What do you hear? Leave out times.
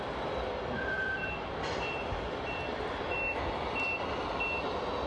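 Speaker of a radio-controlled truck's sound module playing a steady diesel-engine sound.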